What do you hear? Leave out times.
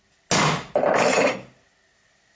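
Hammer blows on a hand punch held against a thin brass sheet over a wooden block, driving grating holes through the brass for a grater. The blows are sharp and come in bursts of three to six.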